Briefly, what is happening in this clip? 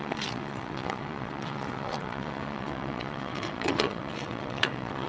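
Hood latch of a 1994 Subaru Legacy wagon being worked by hand to open the hood: a dull thump.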